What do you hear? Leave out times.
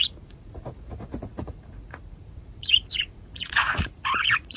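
Budgerigar chirping and warbling in short bursts.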